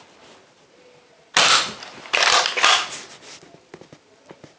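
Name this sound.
toy dart blaster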